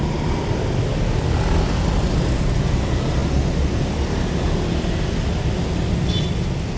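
Road traffic of motor scooters and cars passing close by: a steady engine rumble, with a brief click near the end.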